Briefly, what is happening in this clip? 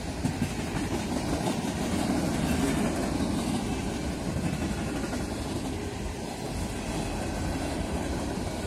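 Freight train cars, gondolas and boxcars, rolling past at speed: a steady rumble of steel wheels on the rails.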